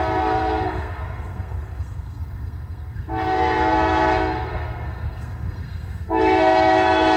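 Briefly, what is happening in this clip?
Norfolk Southern diesel locomotive's air horn sounding a chord in five blasts: the fourth is short and the last is held longest, ending in the long-long-short-long grade crossing signal. Under it.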